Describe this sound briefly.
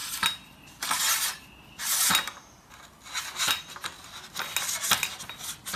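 A metal drive shaft being slid and worked back into an aluminium line-trimmer shaft tube: irregular metallic scraping and clinking in short bursts.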